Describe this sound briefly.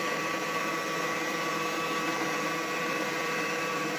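Electric stand mixer running with a wire whisk, beating margarine, butter, egg yolks and sugar together in a stainless-steel bowl.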